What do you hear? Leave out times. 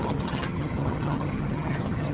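JCB backhoe loader's diesel engine running steadily under load.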